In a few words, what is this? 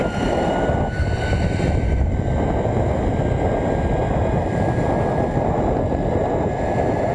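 zipline trolley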